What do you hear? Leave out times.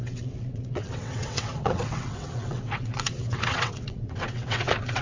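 Paper sheets and cardboard packaging rustling and crinkling as they are handled, in a series of short bursts, over a steady low hum.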